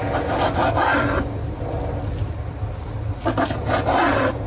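Plastic cling film crinkling and rubbing as gloved hands handle a cut, cling-wrapped folded sushi, in two scratchy bursts: about a second in and again near the end.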